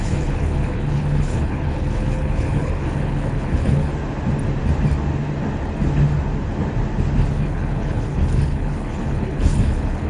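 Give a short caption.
Stadler B85600M low-floor tram accelerating.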